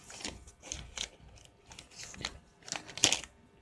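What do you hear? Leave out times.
Plastic courier mailer bag being handled and torn open by hand.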